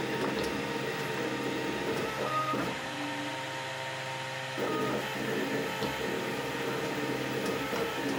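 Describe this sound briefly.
Velleman Vertex K8400 3D printer printing: its stepper motors whine in quick, shifting tones as the print head moves, over a steady hum.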